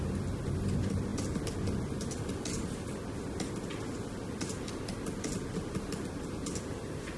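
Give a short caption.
Typing on a keyboard: irregular key clicks in quick runs with short pauses, over a low steady hum.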